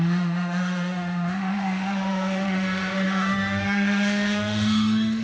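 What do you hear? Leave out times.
Race car engine at high revs on a hill climb, its pitch rising and dropping as it accelerates and shifts gear.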